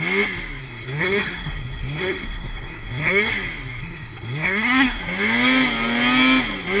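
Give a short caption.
Snowmobile engine revved in quick repeated throttle blips, its pitch rising and falling each time, a few held longer.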